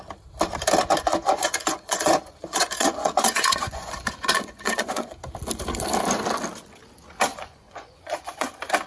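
Plastic clicking and clattering from a hand-operated custom toy garbage truck's side-loader arm gripping and tipping small plastic trash cans, with a denser rattle about five and a half seconds in as the contents spill, then a few sparse clicks.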